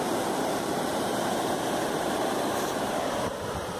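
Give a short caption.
Sea surf breaking and washing up a flat sandy beach.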